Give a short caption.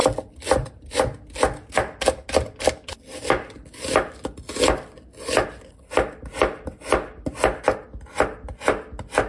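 Kitchen knife chopping garlic, cabbage and perilla leaves on a cutting mat.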